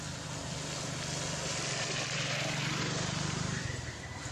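A motor vehicle passing by: its engine hum and noise build to a peak about two and a half seconds in, then fade away.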